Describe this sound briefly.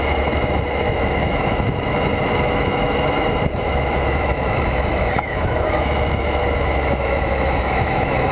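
Motorcycle engine running steadily at road speed, heard close from a camera mounted on the bike, with wind and road noise rushing over the microphone.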